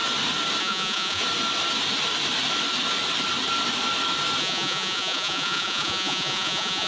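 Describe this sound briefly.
Touchless car wash gantry running over a car: a steady, loud rushing hiss of its jets with a steady high-pitched motor whine.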